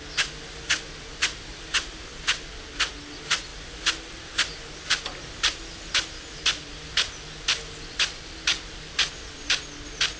Croome Dale Ln, Malton, UK - field irrigation system ...
field irrigation system ... parabolic ... Bauer SR 140 ultra sprinkler to Bauer Rainstart E irrigation unit ... bless ...
England, United Kingdom, 20 May 2020, 07:00